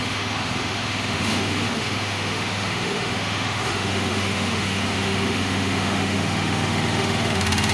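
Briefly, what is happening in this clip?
The 13.5 hp Briggs & Stratton engine of a stand-up mini skid steer loader running steadily while the machine is driven and its bucket worked.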